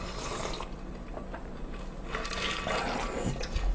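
A man drinking from a stainless steel tumbler: faint liquid and swallowing sounds.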